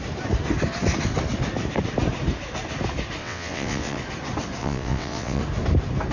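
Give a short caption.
Narrow-gauge steam-hauled passenger train in motion, heard from one of its coaches: a steady rumble of wheels on rail with irregular clacks and knocks over the track.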